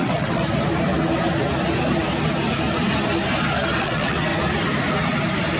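Boeing 787 jet engines running at low thrust as the airliner taxis slowly onto a wet runway: a steady noise with a faint low hum.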